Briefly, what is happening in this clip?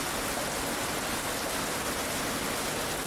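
Steady rain falling: an even, constant hiss with a few slightly louder drop ticks.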